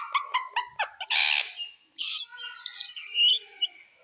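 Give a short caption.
A caged rose-ringed parakeet (Indian ringneck) calling: several bursts of rapid repeated harsh squawking notes.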